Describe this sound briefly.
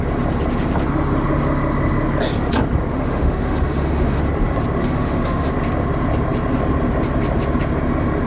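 An engine running steadily, a low rumble with a constant whine over it. A few sharp knocks of the knife against the wooden cutting board.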